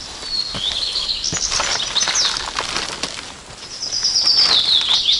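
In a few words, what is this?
bird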